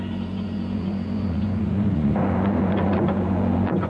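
Steady low electrical hum with arena background noise that swells about two seconds in, and a few light knocks near the end.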